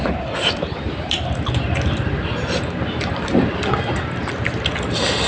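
Close-up wet chewing of a mouthful of rice and fish curry, with smacks and sharp clicks, the sharpest about a second in. Near the end, fingers squish and mix rice and curry on a steel plate.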